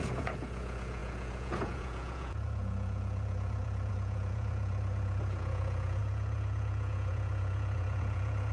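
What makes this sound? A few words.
diesel engine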